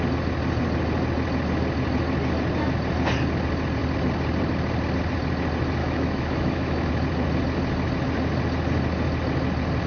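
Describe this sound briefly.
Cabin sound inside a 1999 NovaBus RTS transit bus, its Cummins ISC diesel engine running steadily at one unchanging pitch.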